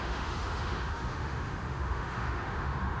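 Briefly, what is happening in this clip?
Airbus A319-100 climbing away under take-off thrust.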